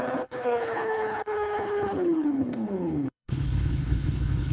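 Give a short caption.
Sportbike engine held at high revs during a rear-tyre burnout.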